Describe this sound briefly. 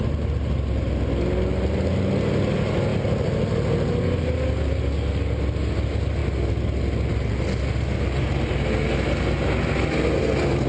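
Red Jeep push truck's engine running as it drives slowly along, its pitch rising and falling in steps with throttle and speed, over continuous wind and road rumble.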